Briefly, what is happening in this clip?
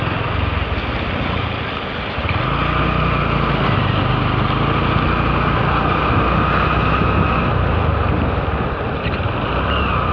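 Motorcycle engine running while riding, its pitch rising and falling again and again as it speeds up and eases off, over a steady rush of wind on the microphone.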